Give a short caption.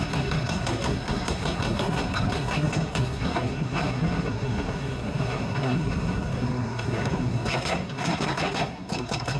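Hydraulic breaker on a Caterpillar 320D excavator hammering concrete in a rapid, steady stream of blows, over the excavator's diesel engine under load.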